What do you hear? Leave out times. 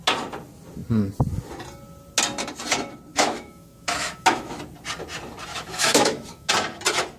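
Metal panel being worked into place in a DEC H9642 rack frame: irregular scraping and knocking of metal on metal, a dozen or so scrapes, some short and some drawn out.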